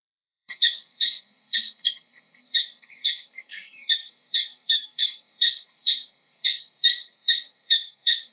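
Prairie dog giving a long run of sharp, high chirping barks, about two a second.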